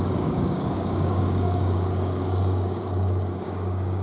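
Small passenger ferry's engine running with a steady low drone as the boat pulls away, over the rushing churn of its propeller wash.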